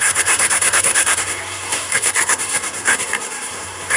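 Knife point scraping a groove around a wooden stick. A fast run of short scraping strokes at first, then slower, scattered strokes.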